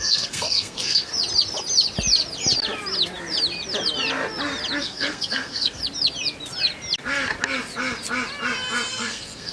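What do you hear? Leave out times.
Domestic fowl calling.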